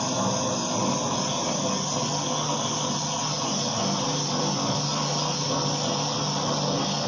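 Handheld electric angle grinder running steadily with a high whine, its disc grinding the edge of a toughened glass sheet.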